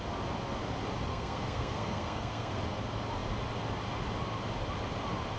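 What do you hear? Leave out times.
Steady rush of air from the blower fans beneath the ride floor, blowing up through its holes to float the hover tires, with a low steady hum under it.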